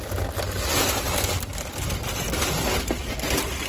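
Plastic wrapping crinkling and rustling as an item is handled and unwrapped by hand.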